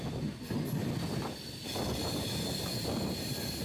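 Passenger train running through the ghat section, heard from the coach doorway: a low rumble of wheels on the rails with a steady high-pitched wheel squeal that grows stronger about halfway through.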